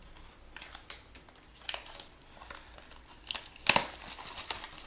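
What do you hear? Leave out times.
Panini Mosaic football hobby box being handled and its foil card packs taken out and stacked, with crinkling and tearing of wrapping and packs, and many sharp clicks and knocks.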